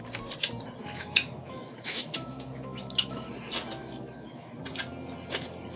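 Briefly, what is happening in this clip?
A person biting and chewing corn on the cob: a run of short, sharp, wet clicks and crunches as the kernels are bitten off and chewed.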